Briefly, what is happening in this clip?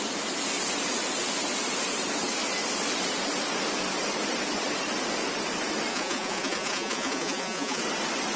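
A steady, even rushing noise with no breaks and no change in level throughout.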